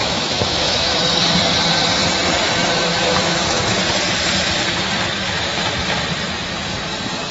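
HO-scale Baltimore and Ohio 4-4-0 model locomotive and its passenger cars running on the track: a faint, steady whir of the motor and the wheels on the rails. It grows a little louder for a few seconds as the train passes close, and there is one sharp click just after the start.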